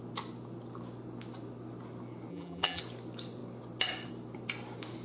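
Close-up eating sounds of a person eating spaghetti with meat sauce: quiet chewing broken by a few short, sharp mouth and fork noises, the two loudest about two and a half and three and a half seconds in.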